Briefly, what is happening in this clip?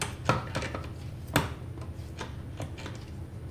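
Light metallic clicks and taps as long-nose pliers and a screwdriver work a small metal sensor bracket inside an opened tube welder.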